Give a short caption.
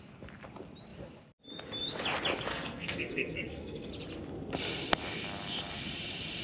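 Small birds chirping and singing.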